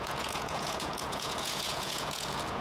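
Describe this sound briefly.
Scissors cutting apart a strip of small plastic bags of round resin diamond-painting drills, the plastic crinkling in irregular crackles and clicks.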